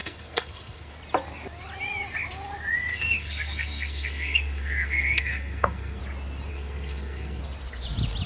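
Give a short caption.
Wooden spoon knocking and scraping as fresh butter is scooped out of a wooden butter churn into a steel pot, a string of sharp clicks and knocks. Birds chirp now and then in the background.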